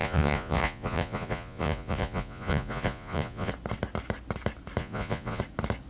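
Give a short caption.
Fingernails rapidly tapping and scratching on a wooden paddle hairbrush, close to the microphone.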